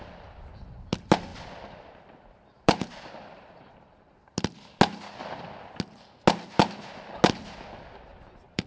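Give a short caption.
A Dutch Dragon Fireworks 'Sorrow' firework cake firing shot after shot.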